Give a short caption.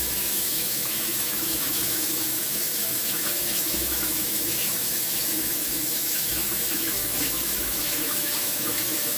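Water running steadily from a kitchen tap into a stainless steel sink, splashing over something held under the stream.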